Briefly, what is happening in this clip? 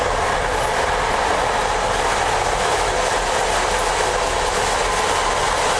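Passenger train carriage running at speed: a steady rumble of the wheels on the rails, with a few clicks over rail joints and points.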